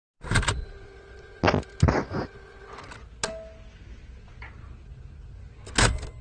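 A series of sharp clicks and knocks at uneven intervals, the loudest about one and a half seconds in, with a faint ringing tone lingering after the first few.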